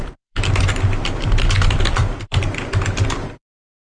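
Computer keyboard typing: a quick run of key clicks over a low hum, with a short break about two and a half seconds in, stopping shortly before the end.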